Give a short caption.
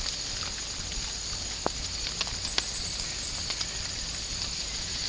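Light rain in woodland, heard through a trail camera's microphone: a steady high hiss with many faint scattered ticks of drops.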